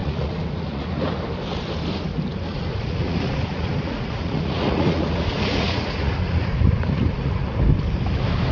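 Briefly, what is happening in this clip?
Sea water washing against a rock breakwater, with wind buffeting the microphone.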